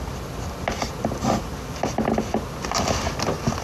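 Pen writing on paper: short, irregular scratches and taps, starting about a second in and busiest in the middle.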